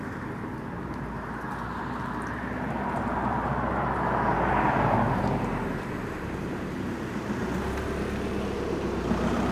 The Drive Westfield Drive Parker Avenue
Over the wall
snowdrops and crocuses
push up through the cold wind
North East England, England, United Kingdom, 4 March 2021, 13:51